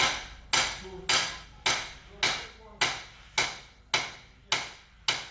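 A hammer striking in a steady rhythm: about eleven evenly spaced blows, a little under two a second, each ringing briefly.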